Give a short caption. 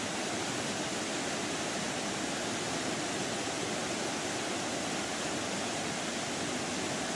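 Waterfall in flood: a heavy, steady roar of rushing water pouring over rock.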